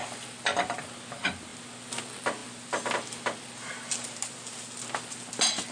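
Irregular metallic clicks, knocks and scrapes from a lug wrench being fitted to and worked on a car wheel's lug nuts. A steady low hum runs underneath.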